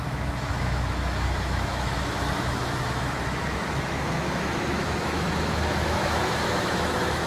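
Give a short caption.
Kyoto Tango Railway KTR700 diesel railcars pulling away and passing close by.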